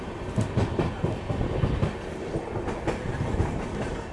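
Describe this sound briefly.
Passenger train running at speed, heard from inside a sleeper-class coach.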